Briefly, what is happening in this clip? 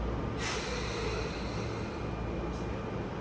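Inside a JR E233-7000 series electric commuter car: a steady low hum and rumble.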